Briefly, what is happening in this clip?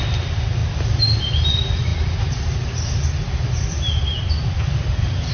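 Steady low outdoor rumble.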